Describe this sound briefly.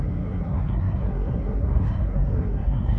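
Steady low rumbling harbour ambience, with a faint high-pitched tone that comes and goes.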